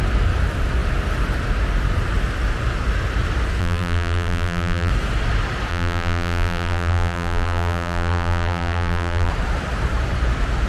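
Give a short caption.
Steady low rumble of distant road traffic.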